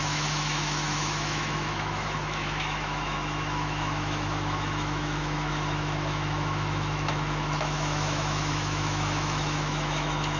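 MIC-L40 vial filling, stoppering and cap-crimping machine running with a steady mechanical hum. A high hiss comes twice, each about a second and a half long, and two sharp clicks come about half a second apart a little past the middle.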